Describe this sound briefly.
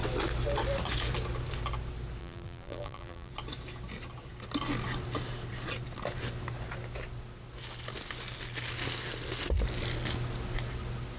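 Plastic bubble wrap crinkling and crackling as a handheld radio is worked out of its bubble-wrap bag, in irregular bursts of handling noise.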